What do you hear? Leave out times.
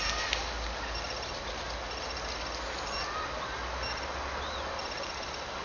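Outdoor ambience: assorted birds calling and chirping now and then over a steady low rumble.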